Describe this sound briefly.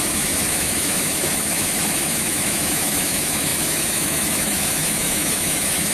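Steady rushing of flowing water in an irrigation channel, an even hiss with no break.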